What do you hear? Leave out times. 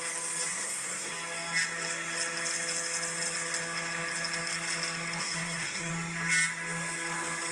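Desktop CNC engraving machine carving a wooden plaque at a feed rate of F600: the spindle runs with a steady hum and a high hiss as the bit cuts the wood.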